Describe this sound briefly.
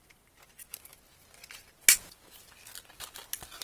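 A sheet of sandpaper, its back reinforced with plastic tape, being handled and fitted onto an electric finishing sander.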